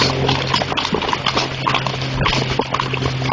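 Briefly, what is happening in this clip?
Hooves of ridden horses clip-clopping on a dirt road, an uneven run of many sharp hoofbeats.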